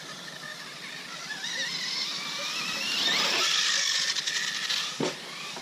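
Arrma Kraton RC monster truck's electric motor whining on dirt, its pitch rising sharply about three seconds in as it speeds up. A single sharp thump follows about four and a half seconds in.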